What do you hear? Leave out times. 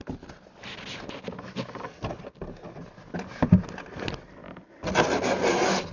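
Hands rubbing and pressing gummed paper tape down onto the cardboard inside a box: scattered scuffs and light knocks.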